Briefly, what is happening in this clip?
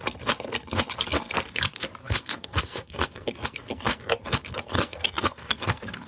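Close-miked mouth sounds of a person chewing grilled mullet gizzard: a dense, steady run of crunching chews.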